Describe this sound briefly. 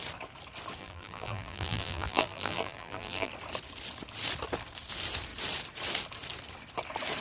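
Irregular crunching and crinkling of footsteps on a dry outdoor path, with rustling close to the microphone from the hand-held phone.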